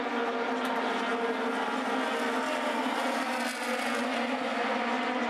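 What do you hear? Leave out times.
A field of IndyCars (Honda 3.5-litre V8s) running around the oval together. Their many overlapping engine notes blend into a loud, steady drone, with some pitches slowly shifting as cars pass.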